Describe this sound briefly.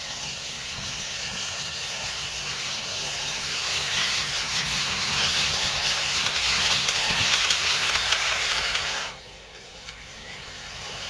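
Model trains running on the layout: a steady hissing whirr of small motors and wheels on the track.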